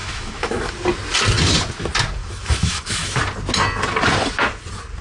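Handling noises: irregular knocks, clicks and rustling as things are moved about on a workbench, with a sharp click about four and a half seconds in.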